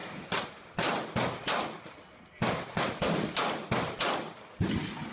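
Gunshots from other shooters on the range: about a dozen sharp, echoing reports, irregularly spaced, some in quick runs of three or four.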